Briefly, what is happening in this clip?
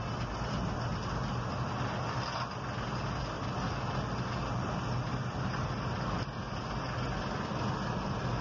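Steady running noise of a Massey Ferguson 850 diesel combine harvesting soybeans, heard from inside a vehicle driving alongside it and mixed with that vehicle's own engine and tyre noise.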